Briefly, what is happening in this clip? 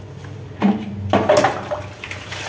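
Water poured from a plastic bowl splashing over bunches of cilantro and vegetables in a concrete sink, rinsing off soap and dirt.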